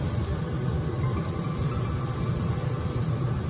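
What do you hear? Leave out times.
Steady rushing noise of a portable gas-cartridge burner running under chicken wings as they grill.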